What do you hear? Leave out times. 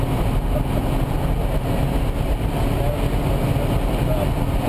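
BMW Z4 M Coupe's 3.2-litre straight-six running hard on a track lap, heard from inside the cabin, its pitch rising and falling with the revs over a steady rumble of road and wind noise.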